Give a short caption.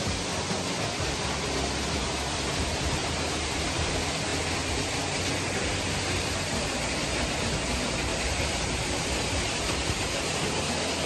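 Steady rushing of a waterfall, an even, unbroken hiss of falling water.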